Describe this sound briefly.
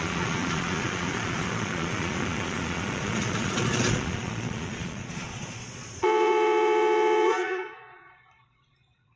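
A Pakistan Railways passenger train rolls past at speed.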